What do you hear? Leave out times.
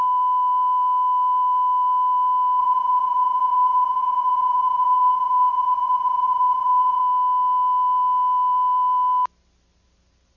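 Steady test tone, the line-up tone recorded with color bars at the head of a videotape.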